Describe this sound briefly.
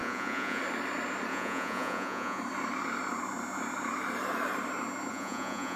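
Radio-controlled scale LiuGong wheel loader model working: a steady engine-like hum with a whine above it that rises and falls as the loader drives and raises its bucket.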